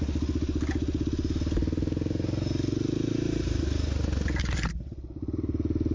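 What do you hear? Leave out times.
Honda 400EX ATV engine running steadily under throttle.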